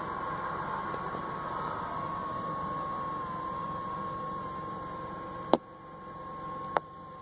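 Car engine idling, heard from the trunk as a steady hiss and hum with a thin steady whine over it. Two sharp clicks come about five and a half and six and a half seconds in.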